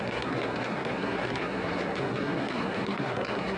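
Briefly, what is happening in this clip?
Hand pepper mill grinding peppercorns over a pot, giving quick irregular crackling ticks over a steady rushing background.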